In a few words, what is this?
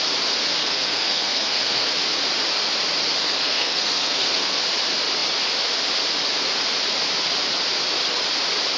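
waterfall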